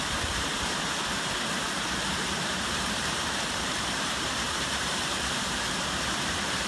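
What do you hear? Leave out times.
Steady outdoor background hiss, even and unbroken, with no distinct events standing out.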